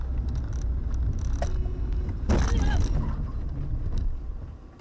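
A car driving, heard from inside the cabin: a steady low rumble of engine and road noise. About two and a half seconds in comes a loud, harsh burst lasting under a second, and the rumble drops off near the end.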